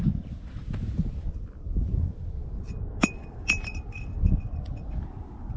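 Footsteps on dirt with a low rumble of wind and handling on the microphone. About three seconds in come two sharp, ringing clinks about half a second apart, then a few fainter ticks.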